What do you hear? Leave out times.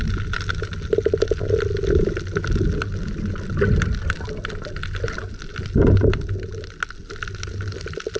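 Underwater sound from a night spearfishing dive: a low rumble of moving water and gurgling, broken by a few sharp knocks.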